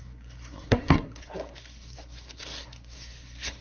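Cardboard and plastic packaging being handled: a cardboard insert lifted out of a small box and plastic wrapping crinkling, with two sharp knocks or scrapes about a second in and another near the end.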